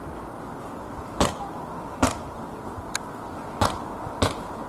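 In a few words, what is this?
ball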